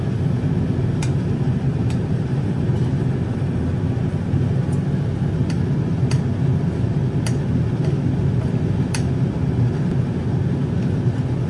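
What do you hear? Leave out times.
Peppercorn cream sauce sizzling and bubbling in a carbon-steel pan while it is stirred with a spatula and spoon, with a steady low hum beneath.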